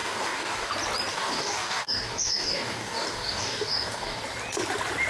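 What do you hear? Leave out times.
Shallow stream trickling steadily over stones, with small birds singing short chirping phrases again and again. A few brief knocks or splashes stand out.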